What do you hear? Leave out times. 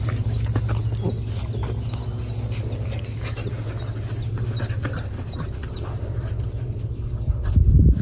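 Dogs rolling and playing in grass.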